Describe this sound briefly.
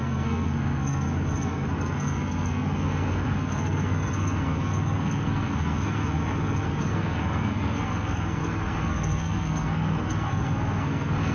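GMC 370 big-block V8 of a 1958 Chevrolet 3600 truck, heard from inside the cab while driving.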